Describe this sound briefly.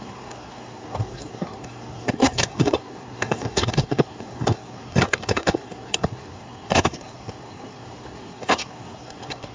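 Irregular clicks, clinks and knocks of hands and tools working in a car trunk while a plastic water-methanol reservoir is fitted to the trunk wall.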